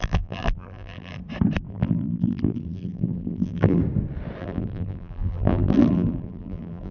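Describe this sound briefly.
Fireworks going off: repeated bangs throughout.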